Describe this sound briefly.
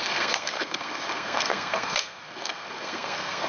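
Dead conifer twigs snapped by hand off a fallen branch.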